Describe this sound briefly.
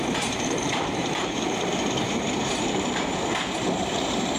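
British Rail Class 50 diesel locomotive pulling away with a train of coaches. Its English Electric 16-cylinder engine runs under power with a whine that rises slowly in pitch.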